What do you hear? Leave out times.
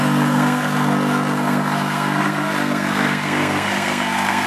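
A motor running steadily and loudly, a hum over a broad whoosh.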